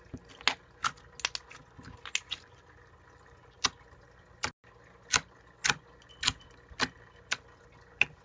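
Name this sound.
slime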